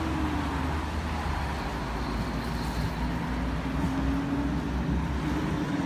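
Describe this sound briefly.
Road traffic: a steady rumble of passing vehicles.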